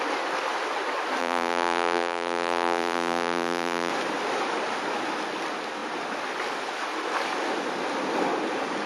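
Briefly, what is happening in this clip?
Steady churning, hissing rush of a bubbling, steaming mud pool, with a few faint pops from bursting bubbles.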